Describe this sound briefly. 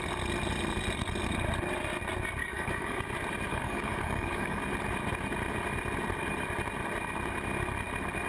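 Kubota tractor engine running steadily, driving a rotary cutter (bush hog) that is mowing pasture grass.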